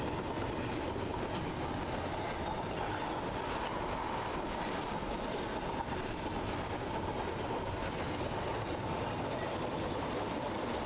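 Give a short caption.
CSX double-stack intermodal freight train's container cars rolling past, loud and steady, with the wheels clattering over the rails.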